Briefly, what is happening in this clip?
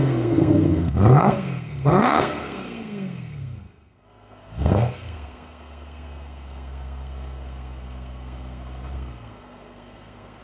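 Porsche 991.1 GT3 RS flat-six revving in repeated rises and falls.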